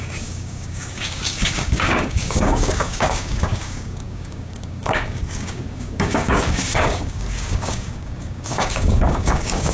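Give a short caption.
Gloved hands handling album packaging and stiff printed cards: a steady run of paper rustles, slides and light taps as cards are lifted out, shuffled and laid down.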